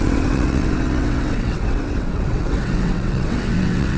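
Triumph Speed 400's single-cylinder engine and exhaust on a slow ride. The note holds steady, eases off about halfway, and picks up again at a lower pitch near the end.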